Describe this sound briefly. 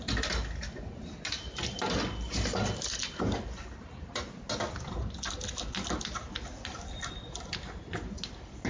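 Irregular metal clicks and knocks from a screwdriver backing screws out of an HP computer power supply's sheet-metal case and the cover being handled and lifted off.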